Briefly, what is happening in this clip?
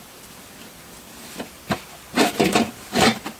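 Heavy woven blanket rustling, with hands patting and pressing it down as it is tucked around a wrapped pot.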